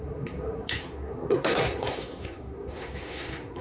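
Paper cut-outs rustling and sliding on a table as they are handled, loudest about one and a half seconds in, with a few short clicks and taps.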